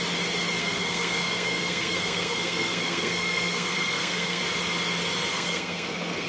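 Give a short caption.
Military jet engines running on the flight line.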